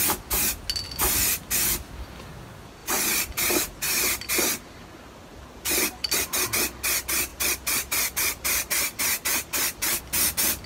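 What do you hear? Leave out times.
Aerosol can of primer spraying onto a car's bare repaired bodywork in short bursts of hiss.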